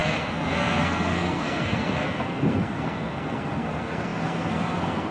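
City street traffic: cars driving past close by with tyre hiss over a steady low engine drone, as an articulated diesel bus approaches.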